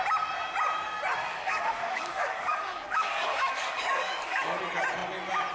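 Several flyball dogs, black-and-white collie types, barking and yipping over one another, several sharp calls a second, with some rising whines: excited dogs being held back before their run.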